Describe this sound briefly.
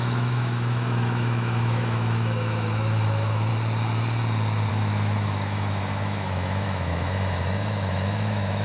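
International Harvester 1566's turbocharged six-cylinder diesel engine running at full throttle under heavy load while pulling a weighted sled.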